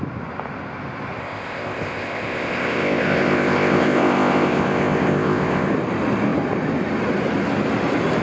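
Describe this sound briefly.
Irish Rail diesel multiple-unit passenger train approaching and passing close by over the level crossing.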